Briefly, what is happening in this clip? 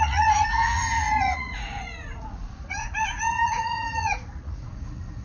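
Roosters crowing.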